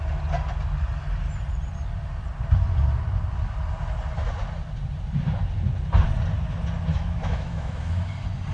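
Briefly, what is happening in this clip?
Heavy farm machinery at a maize silage harvest, tractor and forage harvester engines, running as a low steady drone.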